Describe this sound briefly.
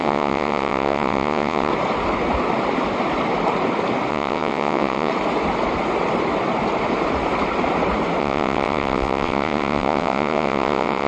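Shallow snowmelt creek flowing over rocks: a steady, even sound of running water.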